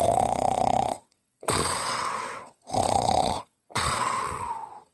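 Loud, exaggerated snoring: four rough snores, each about a second long, with short silences between them, alternating in-breath and out-breath.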